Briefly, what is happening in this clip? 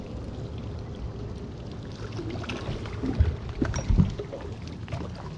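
Water sloshing and splashing beside a boat as a hooked flathead is brought to the surface.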